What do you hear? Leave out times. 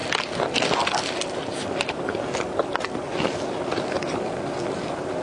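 Close-miked wet chewing and mouth smacking of a soft cocoa cream puff filled with milk tea and tapioca pearls, with many small clicks and squelches.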